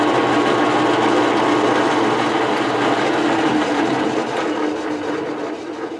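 Metal lathe running, its spindle turning the workpiece while a boring bar takes a spring pass inside the bore with no added depth of cut. The steady running sound dies away gradually over the last few seconds as the lathe winds down.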